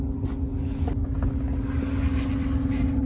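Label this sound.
handling noise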